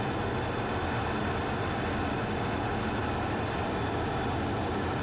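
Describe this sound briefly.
Steady cockpit noise inside a fighter jet in flight: a loud, unchanging low rumble of engine and airflow, with faint steady whining tones above it.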